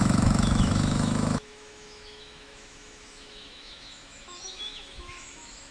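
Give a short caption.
Plates and metal bowls clinking as they are washed and stacked, over a steady high insect drone and bird chirps.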